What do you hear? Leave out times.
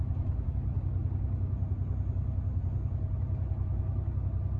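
Alexander Dennis Enviro 400 bus under way, heard from inside the passenger cabin: steady low engine drone with road noise.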